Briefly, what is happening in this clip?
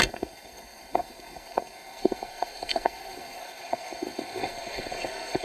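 Kayak moving through a creek riffle.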